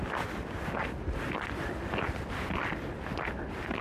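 Footsteps in fresh snow at a steady walking pace, about one step every half second.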